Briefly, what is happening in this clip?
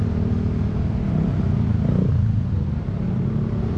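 Honda CBR400R parallel-twin engine running at low road speed, heard from on the bike. Its pitch rises and falls repeatedly as the throttle is opened and closed.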